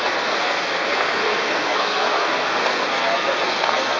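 Steady rush of water splashing from outdoor fountains, with faint voices mixed in.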